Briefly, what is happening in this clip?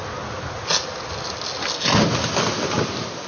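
A sperm whale carcass bursts open as it is cut.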